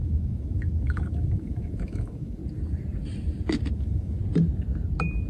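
Coffee being poured from a glass pour-over carafe into a ceramic cup, then cups and a jar handled and set down on rock: light clicks, then three sharp clinks, the loudest a little under four and a half seconds in and the last one ringing briefly.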